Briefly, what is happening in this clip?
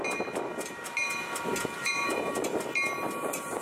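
Metra bilevel commuter train rolling slowly through a curve, the wheels rumbling and clattering on the rails.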